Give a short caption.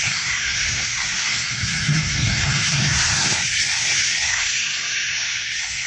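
Steady hiss of tyres on a wet road as a stream of cars and motorbikes passes, with engine rumble swelling and fading as each vehicle goes by.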